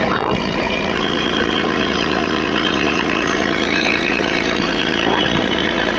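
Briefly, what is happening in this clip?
A boat engine running steadily at an even pitch, over a rush of wind and river water.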